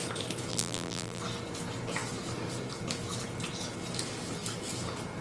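Small dog licking ice cream from a small cup held in a hand: faint, irregular wet licking clicks.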